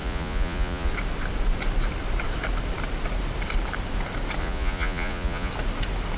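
Horse walking on a dirt road: light, irregular clicks of hooves and tack, about two or three a second, over a steady low rumble on the microphone.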